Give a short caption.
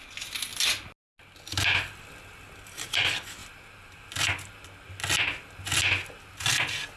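Kitchen knife chopping an onion on a plastic cutting board.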